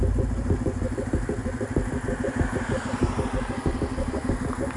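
Motorcycle engine idling with an even, quick beat. A heavier low rumble in the first second eases off.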